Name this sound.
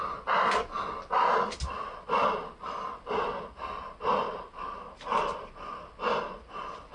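breathing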